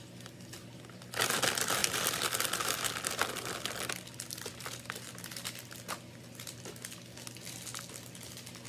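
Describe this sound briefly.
Plastic candy bags crinkling and rustling as they are handled and emptied.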